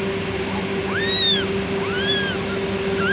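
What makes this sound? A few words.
kitten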